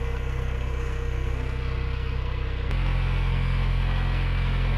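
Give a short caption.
A narrowboat's diesel engine running steadily at cruising speed.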